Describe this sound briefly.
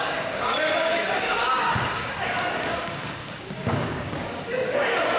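Students' voices calling out in a large sports hall, with a ball thudding a few times as it bounces and is caught on the court floor.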